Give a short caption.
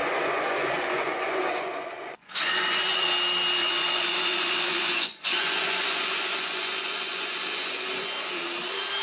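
Small hobby lathe's 12 V DC motor running while a Delrin cylinder is turned with a woodturning gouge, a dense scraping noise over the motor hum.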